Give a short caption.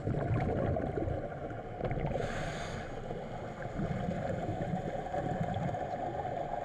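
Scuba breathing heard underwater.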